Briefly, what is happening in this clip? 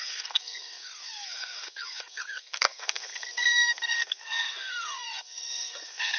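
Rotary tool with a small cut-off wheel grinding through the metal arms of a Zeiss Ikon Netar folding camera. It gives a high-pitched whine that repeatedly sags and climbs in pitch as the wheel bites into the metal and frees up.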